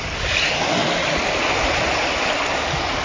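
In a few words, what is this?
sea waves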